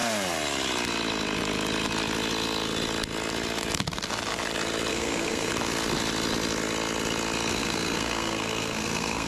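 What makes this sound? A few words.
chainsaw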